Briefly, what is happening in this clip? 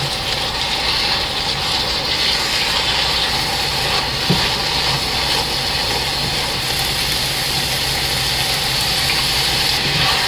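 Chopped kimchi sizzling as it is stir-fried in a frying pan.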